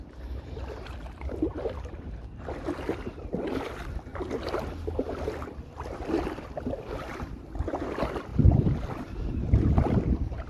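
Wind buffeting the microphone, with shallow seawater sloshing around a wading angler's legs in irregular swells that grow stronger near the end.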